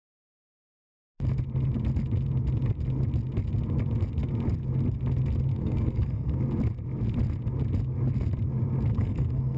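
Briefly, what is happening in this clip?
Speedboat engine running hard at speed, heard from on board as a steady, loud low drone mixed with wind noise.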